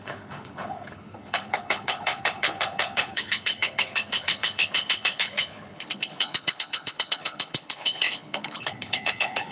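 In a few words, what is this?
rooster, rake handle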